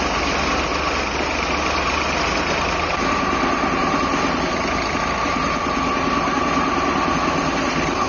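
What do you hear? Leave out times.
Tractor-driven paddy threshing machine running steadily while threshing, the 42-horsepower tractor engine driving it with an even low drone and a constant whine on top.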